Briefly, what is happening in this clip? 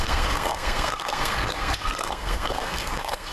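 Close-miked eating: biting, chewing and pulling apart braised meat on the bone, a dense run of loud clicks and crackles throughout.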